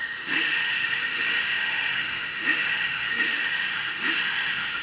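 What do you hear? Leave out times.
125cc twinshock two-stroke motocross bikes revving while waiting to start.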